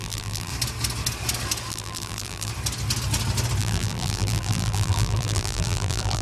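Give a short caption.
406 cubic-inch Chevy V8 running while its carburetor is tuned, with rapid, even firing pulses.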